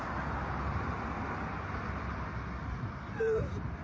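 Steady outdoor road-traffic noise picked up by a phone microphone, with a short voice sound about three and a half seconds in.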